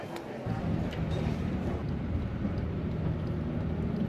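Steady low rumble of a moving car, heard from inside the cabin: road and engine noise that starts suddenly less than a second in.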